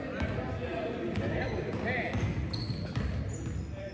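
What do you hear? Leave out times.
A basketball bouncing on a hardwood gym floor.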